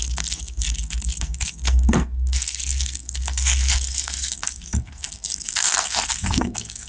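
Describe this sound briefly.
Thin plastic bag wrapping crinkling and rustling as hands pull and work at it, in irregular crackly bursts with scattered sharp clicks of handling.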